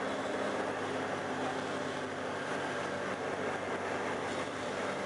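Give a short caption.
Tecnam P92 ultralight's engine and propeller droning steadily in cruise-climb, heard from inside the cockpit along with a constant rush of air.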